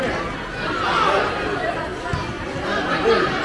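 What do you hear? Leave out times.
Several people talking over one another at a moderate level: spectators' chatter at an outdoor football match, with no one voice standing out for long.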